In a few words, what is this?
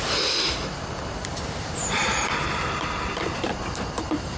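sniff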